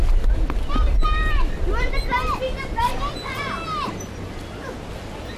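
Children's voices calling out in short, high shouts that rise and fall, clustered in the first two-thirds and fading toward the end, over a steady low outdoor rumble.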